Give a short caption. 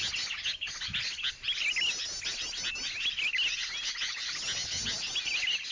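Loud, dense chorus of sooty-headed bulbuls chattering, many birds calling over one another without a break. It is a noisy flock recording of the kind played as a lure to draw bulbuls in.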